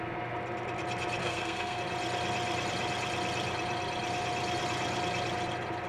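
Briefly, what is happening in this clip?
A lathe running steadily with a constant whine while a wooden workpiece is turned down to diameter.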